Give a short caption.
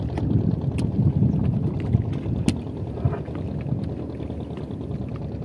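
Water sloshing and dripping as a wet gill net is hauled by hand over the side of a wooden fishing boat.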